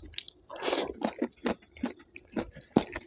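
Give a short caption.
A person chewing a meal close to the microphone.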